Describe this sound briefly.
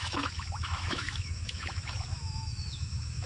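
Water sloshing and splashing, with irregular knocks and handling sounds.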